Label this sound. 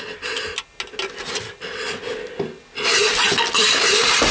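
scraping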